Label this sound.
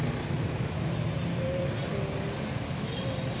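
traffic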